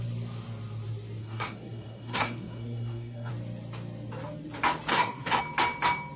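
Slotted spatula knocking and scraping against a frying pan as greens are stirred: a few scattered knocks, then a quick run of about eight about four and a half seconds in, some with a short metallic ring. A low steady hum runs underneath.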